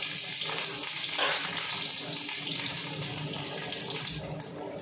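Green chillies and a dried red chilli sizzling in hot oil in a kadai, a steady hiss that eases a little near the end.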